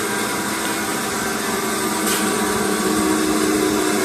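Urschel Comitrol 2100 processor running: its electric motors, including the 40 hp impeller drive, give a steady hum and whir with a few steady tones. It grows slightly louder about halfway through.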